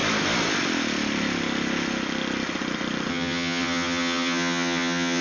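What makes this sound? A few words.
string trimmer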